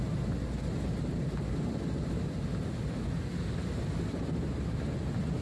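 Inside a moving jeepney's cabin in heavy rain: a steady, loud rumble of the diesel engine and tyres on the wet road, with rain hiss over it.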